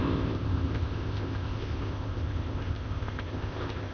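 Motorcycle engine running steadily while riding slowly over a rough, rocky dirt road, its sound mixed with a dense rumble of road noise.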